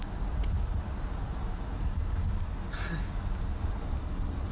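Steady low road rumble inside a moving car's cabin, with a brief faint sound about three seconds in.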